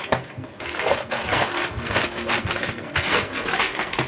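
A plastic snack packet crinkling as it is cut open with scissors and then tipped and shaken, with the crunchy fried snacks rattling out onto the table.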